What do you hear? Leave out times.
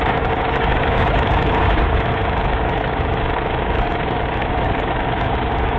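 Motorcycle engine running steadily while riding, its note holding nearly even throughout, over a steady rush of road and wind noise.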